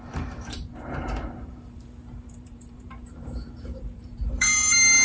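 Multimeter's continuity beeper starts about four-fifths of the way through and sounds one steady high tone, showing that the McCulloch chainsaw's breaker points are closed and carry through to ground. Before it, faint rustling of hands and test leads.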